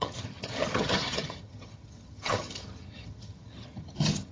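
Close handling noise: about a second of rustling, then two sharp clicks, one about halfway through and one near the end.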